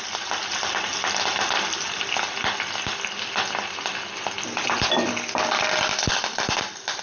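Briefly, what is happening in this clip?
Curry leaves, garlic and whole spices sizzling in hot oil for a tadka, with a spatula stirring and scraping the metal pan and scattered sharp crackles and clicks.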